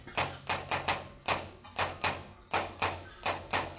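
Chalk clicking against a blackboard while words are written: an irregular run of sharp clicks, about three or four a second.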